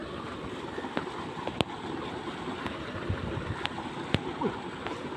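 Steady rush of water with a handful of sharp splashes and slaps as men wade chest-deep through a muddy pond.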